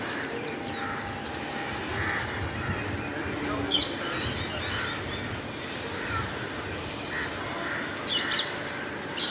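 Assorted birds calling at intervals over steady outdoor background noise, with crow caws among the calls. A quick run of short, evenly spaced chirps starts near the end.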